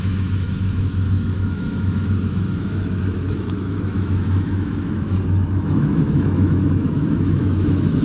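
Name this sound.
combine harvester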